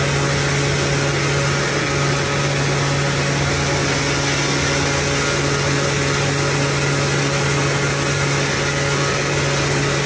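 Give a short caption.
Electric random-orbit sander with a wool buffing pad, running steadily against a wooden gunstock: a continuous motor hum over the hiss of the pad on the wood.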